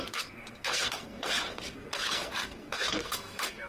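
Metal scraper and candy bars clinking and scraping on a marble candy table as a slab of hot raspberry ribbon candy is worked, a quick irregular run of sharp clicks and knocks with a couple of longer scrapes near the middle.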